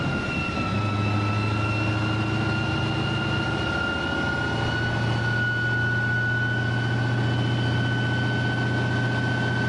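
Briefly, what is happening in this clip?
Twin-turbocharged 6.4-litre HEMI V8 of a 2013 Dodge Challenger SRT8 running on a chassis dyno, with a whine that climbs slowly in pitch.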